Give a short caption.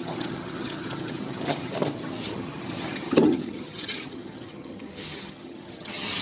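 Photo paper burning in small flames, crackling and hissing with scattered sharp ticks.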